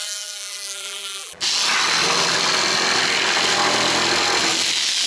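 Power tools working a carbon-Kevlar fender panel: first a tool running with a steady whine, then about one and a half seconds in, a sudden change to a louder, even sanding or cutting noise with a high steady whine.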